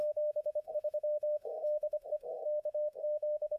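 Morse code (CW) heard on a ham radio receiver: a single tone of about 600 Hz keyed on and off in quick dots and dashes, with short patches of hiss confined to the same narrow band between characters.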